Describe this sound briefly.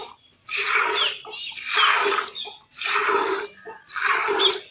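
Cow being milked by hand.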